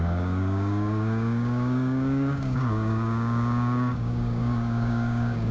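Onboard sound of a Benelli Tornado 302R's parallel-twin engine accelerating hard, its pitch rising steadily, then dropping with an upshift about two seconds in and running on at a steady pitch.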